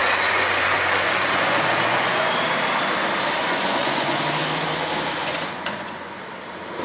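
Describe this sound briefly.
Scania R500 truck's V8 diesel engine running loudly close by.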